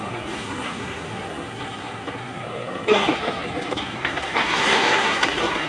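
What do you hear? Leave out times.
Wrecking ball demolition of a brick and concrete building.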